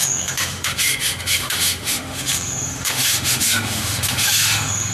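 Metal spatula scraping across a steel griddle in several short rasping strokes, with sharp clicks where the blade knocks the plate, over a steady low hum.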